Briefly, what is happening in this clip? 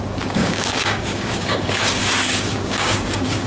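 Organza saree being unfolded and handled by hand on a table: the fabric rustles.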